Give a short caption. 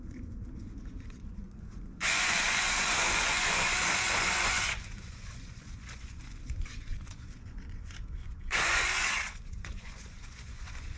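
Battery-powered Saker mini electric chainsaw running in two bursts while trimming small shrub branches.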